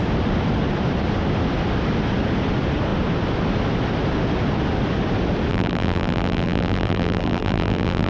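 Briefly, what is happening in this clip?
Europa light aircraft's engine and propeller droning steadily in cruise, with a steady low hum under a hiss of airflow on the wing-mounted microphone.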